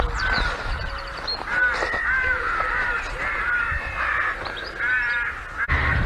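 Wild birds calling: many short, clear calls and chirps, some in quick runs, a few with a rougher, richer tone. About five and a half seconds in, a steady low rumble sets in.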